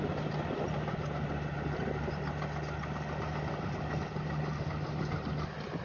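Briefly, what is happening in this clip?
Crawler bulldozer's diesel engine running steadily under load as it pushes soil, a strong low hum with scattered clanks from the tracks.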